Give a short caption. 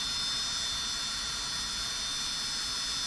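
Aircraft turbine engines running at low power while the plane taxis after landing, heard from inside the cockpit. It is a steady high whine with several tones over a low rumble, and it does not change.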